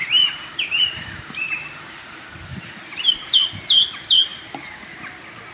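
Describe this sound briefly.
Birds chirping: series of short, high, quick notes coming in bursts.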